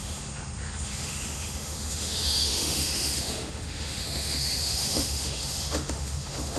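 Traxxas TRX4 Sport RC trucks' electric motors and geared drivetrains whirring as they drive over dry grass, louder for a couple of seconds from about two seconds in, with a few light clicks later. A steady low rumble runs underneath.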